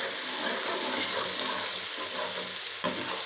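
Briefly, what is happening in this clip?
Ginger-garlic paste sizzling in hot oil in a pressure cooker.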